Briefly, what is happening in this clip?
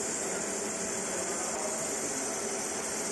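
50 W fiber laser marking machine running steadily while it marks a copper plate: an even, high hiss with a faint low hum that does not change.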